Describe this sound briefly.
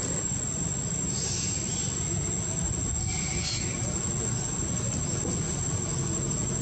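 Insects keep up one thin, high, unbroken drone over a low, steady rumble.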